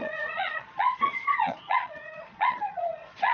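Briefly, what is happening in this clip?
Piglet squealing in distress while held upside down by its hind legs during castration.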